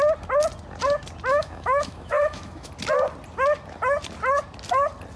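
Beagles giving tongue on a rabbit's scent trail, a steady run of short, hooked yelps about two a second, with one louder bark just past the middle.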